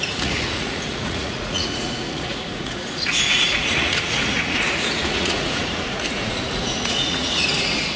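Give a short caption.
Table tennis hall ambience: celluloid balls clicking off tables and bats in quick, irregular taps from many tables at once, with voices in the background.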